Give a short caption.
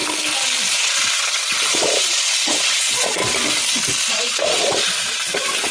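Chicken pieces sizzling as they fry in oil in a blackened kadhai, with a spatula scraping and turning them against the pan.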